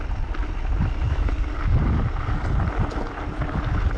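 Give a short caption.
Wind buffeting a chest-mounted action camera's microphone on a moving mountain bike: a heavy, uneven low rumble, with scattered clicks and rattles from the bike on the track.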